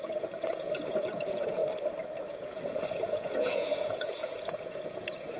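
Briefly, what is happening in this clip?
Steady underwater wash of water picked up by a submerged camera.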